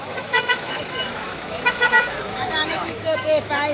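Vehicle horn tooting in short beeps through a market crowd: two quick toots about half a second in and a few more around two seconds in, with people's voices in the second half.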